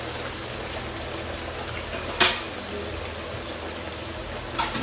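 Potato chips deep-frying in oil in a frying pan on high heat, a steady sizzle. A sharp knock sounds about halfway through, and a few lighter clicks near the end.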